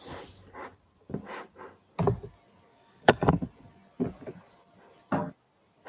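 A string of short, irregular knocks and rubbing noises, the loudest about three seconds in, picked up through a video-call microphone.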